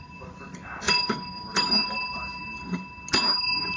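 Chrome desk bell (service bell) struck three times by a West Highland White Terrier puppy, each ding ringing out and fading. The last ding is the loudest.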